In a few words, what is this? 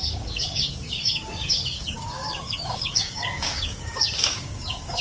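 rooster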